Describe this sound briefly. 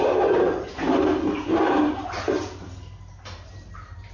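Water splashing and sloshing in a bath, in irregular bursts.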